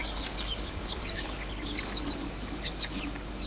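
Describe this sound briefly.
Chickens and chicks peeping and clucking, with many quick high chirps.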